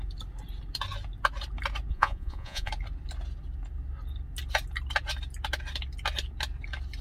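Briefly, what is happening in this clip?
Someone eating rice porridge from a plastic cup with a plastic spoon: irregular light clicks and scrapes of the spoon against the cup, with chewing and mouth sounds, over a steady low hum.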